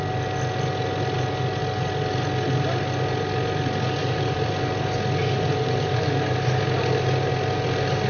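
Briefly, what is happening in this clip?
Allwin 17-inch 16-speed floor-standing drill press running with a steady hum.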